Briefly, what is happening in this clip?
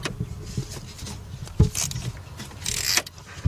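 Irregular metal clicks and short rasps of a hand tool running in the hold-down bolt of a camshaft position sensor in a Nissan 3.5 V6 engine bay.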